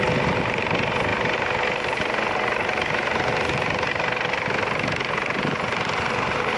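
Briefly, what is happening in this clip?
Eurocopter AS365 Dauphin helicopter hovering close by: its twin turbines and rotors running steadily, with a steady whine over the rotor noise.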